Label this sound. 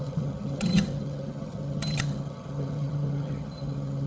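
camera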